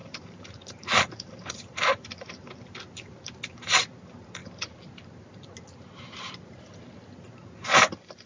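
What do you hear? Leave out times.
Close-miked eating of janchi guksu, Korean thin wheat noodles in broth: noodles slurped in short noisy bursts, with chewing and small mouth sounds between.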